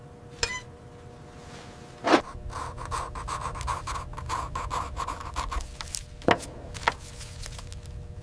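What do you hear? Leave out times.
Hand cleaning of small rusted metal parts: rubbing and light scraping with scattered small clicks.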